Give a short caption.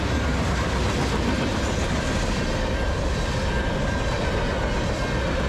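Locomotive horn of the CN freight train giving several blasts for the level crossing, the last one long, with the crossing bell ringing steadily behind.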